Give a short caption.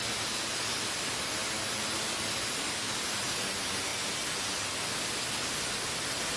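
Milwaukee M18 FUEL 2980-20 6-inch brushless cordless angle grinder cutting into a steel door jamb, a loud steady grinding hiss without a break. The blade is worn and no longer bites into the steel the way a new one does.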